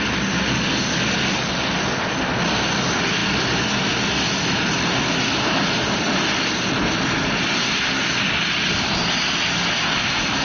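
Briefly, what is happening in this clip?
Bombardier Dash 8 Q400 turboprop taxiing.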